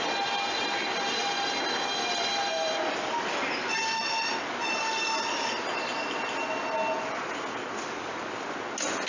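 R160 New York subway train braking to a stop at an elevated platform: wheels running on the rails under the whine of its electric propulsion, which sits on steady tones and shifts pitch about three and a half seconds in, then fades as the train slows. A short sharp burst comes about eight and a half seconds in, as the train stands.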